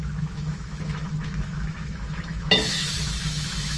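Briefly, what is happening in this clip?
Large steel wok on a gas burner hissing and sizzling in waves as it throws off steam.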